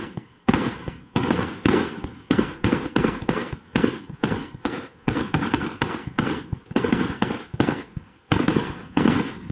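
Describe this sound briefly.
Fireworks going off in rapid succession.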